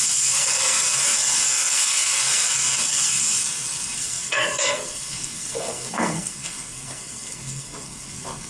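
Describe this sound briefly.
Hot ta'leya of garlic and coriander fried in ghee scraped from a frying pan into a pot of mallow stew.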